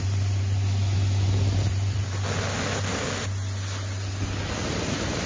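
Detroit Diesel Series 60 inline-six diesel running an Atlas Copco 1600 cfm portable air compressor at a steady speed: a low, even drone under a broad rushing of air that swells and fades.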